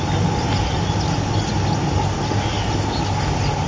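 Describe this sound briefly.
Outdoor background: a steady low rumble with faint, scattered bird chirps.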